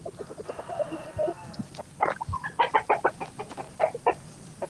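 Chickens clucking: a quieter stretch at first, then from about two seconds in a run of short, sharp clucks, several a second.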